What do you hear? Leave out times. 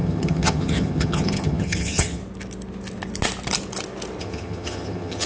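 Fingernails picking and peeling plastic shrink wrap off the cap of a plastic paint squeeze bottle: faint, scattered crinkles and clicks.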